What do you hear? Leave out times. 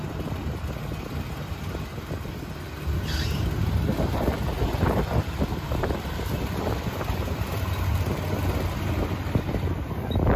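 The 1973 Chevrolet C65 grain truck's gasoline V8 running with a steady low rumble, getting louder in spells several times as the engine is revved or put under load.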